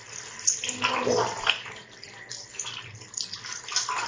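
Potatoes and mutton frying in oil in an open aluminium pressure cooker: a faint, steady sizzle as the potatoes are browned before water is added. A spatula makes a few short scrapes and knocks against the pot, the clearest a little after a second in.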